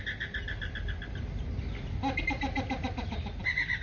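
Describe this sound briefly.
A flock of flamingos calling: runs of rapid, repeated nasal honks.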